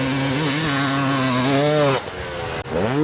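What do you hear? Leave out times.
Husqvarna 300 two-stroke enduro motorcycle engine running hard at a steady high pitch.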